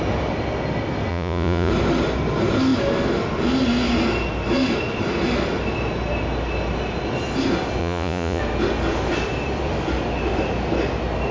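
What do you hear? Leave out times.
Inside a MARTA rapid-transit rail car running along the track: a steady rumble of wheels and car body, with a few faint clicks.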